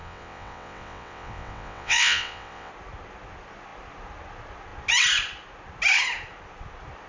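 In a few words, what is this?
parakeet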